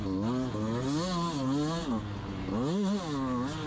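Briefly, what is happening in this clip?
Dirt bike engine revving up and down as the throttle is worked while riding.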